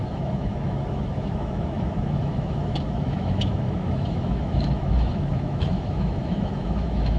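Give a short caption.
Steady low rumble of a vehicle's engine and tyres heard from inside its cabin, with a few faint clicks.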